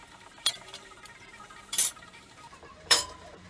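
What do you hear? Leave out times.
Pieces of cut steel sheet scraping and clinking against a steel worktable as they are handled: several short scrapes and three sharp metallic clinks.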